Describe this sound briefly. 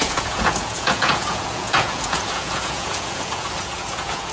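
Heavy rain pattering steadily on a flooded concrete rooftop. A few sharp splashes cut through it.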